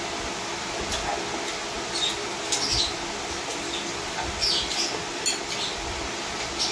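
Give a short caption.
Plates and spoons clinking now and then on a glass-topped table, a dozen or so short light clinks, over a steady hiss of heavy rain.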